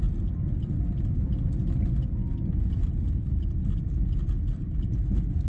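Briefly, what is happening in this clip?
Steady low rumble of a car driving, heard from inside the cabin.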